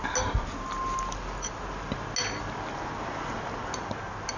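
Eating utensils clinking against a bowl while eating noodles: a few sharp clinks, the loudest about two seconds in.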